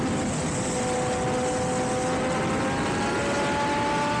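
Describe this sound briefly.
Motorcycle engine pulling hard on a twisty road, its pitch climbing as it accelerates and dropping back at each gear change several times, under heavy wind rush on the microphone.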